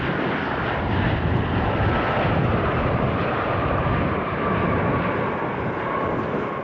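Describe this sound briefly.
Airbus A320 jet engines on the runway after landing.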